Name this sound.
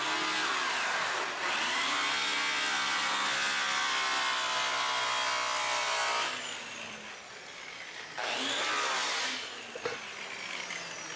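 rotary polisher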